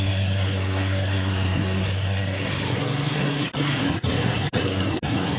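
Lawnmower engine running at a steady idle. Near the end it cuts out in four brief gaps about half a second apart, then stops.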